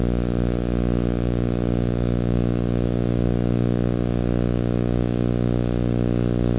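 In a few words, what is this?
electrical hum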